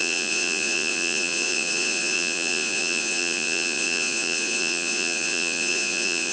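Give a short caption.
NOVETE VT-DH003 handheld vacuum cleaner running unattended, its motor giving a steady high whine over a lower hum.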